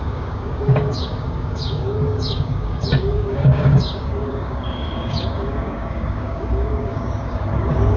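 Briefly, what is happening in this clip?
Small birds chirping in a string of short, falling chirps, with a lower cooing note repeating steadily underneath like a dove or pigeon.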